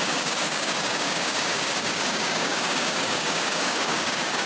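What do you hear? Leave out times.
Steady, even rush of a waterfall pouring down a rock cliff into its plunge pool.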